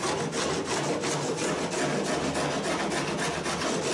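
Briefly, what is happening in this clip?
Stanley Surform rasp filing along the cut edge of a cedar-strip and fiberglass kayak deck in quick back-and-forth strokes, smoothing and squaring the freshly cut cockpit opening.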